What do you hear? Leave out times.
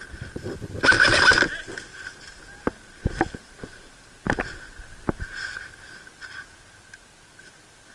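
Airsoft rifle fire.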